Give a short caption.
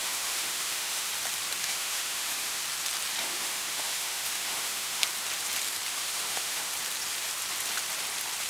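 Steady rain falling, an even hiss with a few sharper drop taps now and then.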